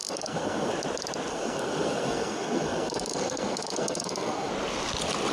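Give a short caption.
Fly reel clicking in three spells as slack line is wound onto it to play a small hooked fish from the reel, over the steady rush of the river.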